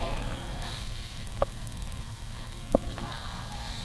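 Steady low background noise with a soft rumble just after the start and a few faint clicks: one about one and a half seconds in, and two close together about three seconds in.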